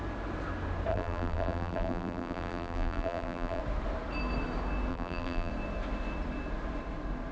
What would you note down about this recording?
verkehr von der haupstrasse, betreten des spielsalons, gang durch den laden, mittags, project: :resonanzen - neanderland - soundmap nrw: social ambiences/ listen to the people - in & outdoor nearfield recordings, listen to the people